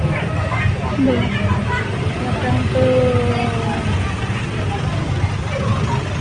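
Engines of small pickup trucks and motorbikes running at low speed as they pass close by, a steady low rumble, with scattered voices of people and children over it.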